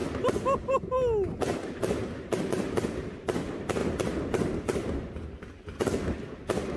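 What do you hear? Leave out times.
Fireworks going off in rapid succession: a dense, continuous run of bangs and crackling bursts from shots fired overhead.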